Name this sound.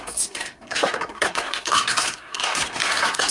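fruit machine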